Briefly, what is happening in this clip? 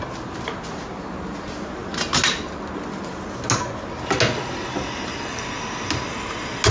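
Metal cookware clattering and knocking on a stainless steel gas stovetop, in separate bursts.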